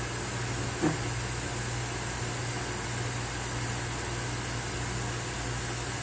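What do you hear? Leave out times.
Steady low hum and hiss of a Metro-North Comet II rail car heard inside its restroom.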